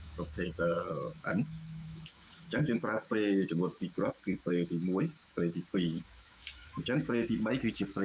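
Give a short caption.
A person talking in short phrases, over a steady high-pitched whine.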